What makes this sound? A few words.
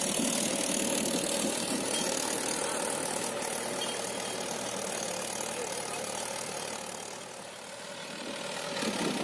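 tractor engine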